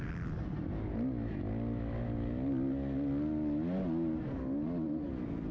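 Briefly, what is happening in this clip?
Motocross dirt bike engine heard from on the bike, revving up and down with the throttle, its pitch rising and falling several times as it is ridden around a dirt track.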